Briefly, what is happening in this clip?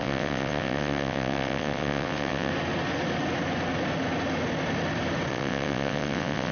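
Yanmar AW1000V rice combine harvester running steadily as it cuts and threshes rice, a loud, even machine drone with a low hum.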